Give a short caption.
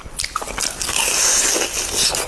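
Close-miked eating of a dessert.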